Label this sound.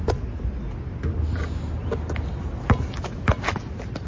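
basketball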